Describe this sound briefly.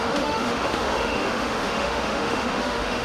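Heavy recovery machinery running steadily.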